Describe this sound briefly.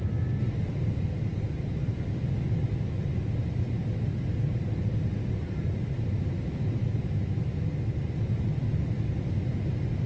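Steady cabin noise inside a Boeing 747-8 airliner in flight: a constant low rumble of engines and airflow with a faint steady hum, unchanging throughout.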